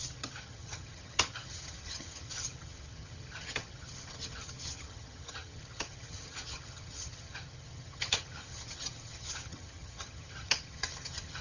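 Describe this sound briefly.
Thin glossy playing cards being laid down one at a time onto a pile on a wooden tabletop.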